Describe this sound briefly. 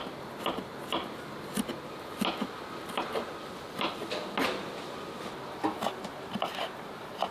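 Kitchen knife chopping garlic cloves on a wooden cutting board.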